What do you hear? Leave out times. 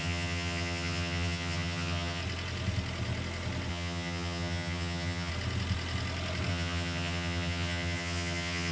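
Four-cylinder car engine idling steadily, running on a homemade capacitor discharge ignition triggered by an A3144 Hall-effect sensor in the distributor.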